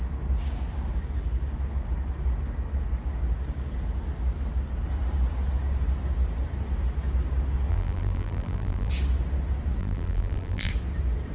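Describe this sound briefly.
Amtrak Downeaster's GE P42 diesel locomotive pulling slowly into the station, a steady low rumble throughout.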